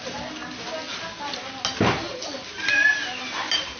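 Metal spoon scraping and clinking against a china plate of rice, with a few sharp clinks about halfway through, the loudest near the middle. A brief high-pitched squeal comes about three seconds in.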